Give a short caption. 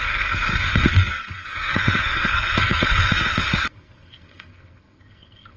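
Skis scraping over snow through a series of turns.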